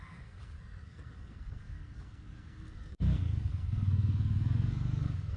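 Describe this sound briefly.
Open-air ambience with a few scattered crow calls.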